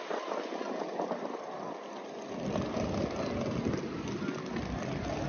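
Street ambience with a motor vehicle's low engine rumble coming in about halfway and growing louder as it approaches.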